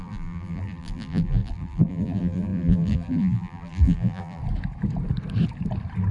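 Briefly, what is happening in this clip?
Water sounds picked up by a camera held underwater: a dull, low rumble with surging swells and scattered clicks from the swimmer's movement.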